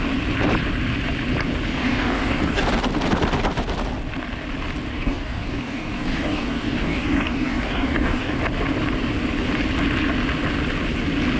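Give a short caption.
Wind rushing over the microphone at descent speed, with tyres rumbling over a dirt road and the scattered knocks of bumps.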